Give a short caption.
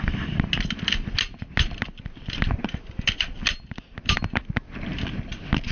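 Semi-automatic rifle firing many shots in quick, uneven strings.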